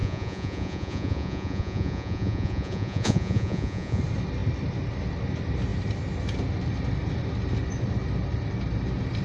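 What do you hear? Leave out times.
A fishing boat's inboard engine running steadily, a dense low drone that fills the wheelhouse with an even level throughout.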